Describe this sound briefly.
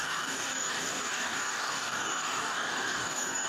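Two Rolls-Royce Avon turbojets of an English Electric Lightning F.6 running on the ground: a steady high whine over a broad rushing roar.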